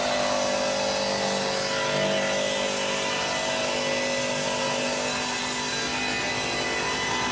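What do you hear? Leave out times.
Table saw ripping a 3/4-inch glued-up pine panel lengthwise, the blade cutting steadily under load through the whole pass.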